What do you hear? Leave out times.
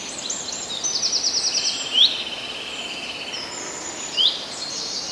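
Small songbirds chirping and twittering continuously, many short high calls and quick trills overlapping, with a few sharper, louder calls now and then.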